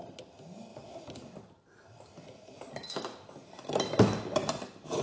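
Anchor Wizard hand crank being wound to reel up a 5-pound mushroom anchor, with soft scraping and clinking at first, then louder clicks and clatter and a knock about four seconds in.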